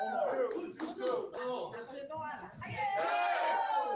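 Several voices shouting and calling out together, with a quick run of sharp slaps about a second in and a loud, drawn-out yell near the end.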